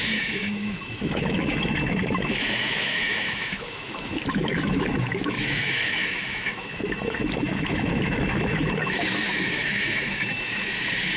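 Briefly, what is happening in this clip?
Scuba diver breathing through a regulator.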